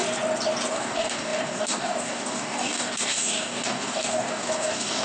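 Paper rustling and crinkling with scattered light clicks and taps as a gift is unwrapped, over a faint steady hum.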